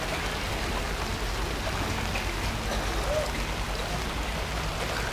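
Steady hiss of rain falling on a flooded street.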